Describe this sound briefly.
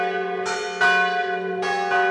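Church bells tolling a death knell (glas), heard up close in the belfry: the big bell swings in full peal with the smaller bells tolled alongside.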